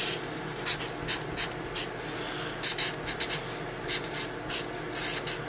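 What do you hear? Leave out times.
Felt-tip marker writing on paper: a run of short, irregular, high-pitched strokes of the tip across the page as an equation is written out.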